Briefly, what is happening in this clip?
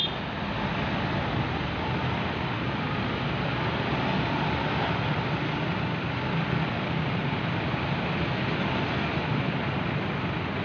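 Heavy road traffic: buses, cars and motorcycles driving past with a steady engine and tyre rumble.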